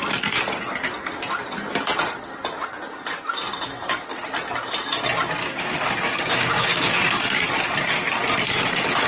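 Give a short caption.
Marbles rolling and clattering through a plastic building-block marble run: a continuous rattle that swells and fades, with frequent sharp clicks as balls drop onto and knock along the tracks.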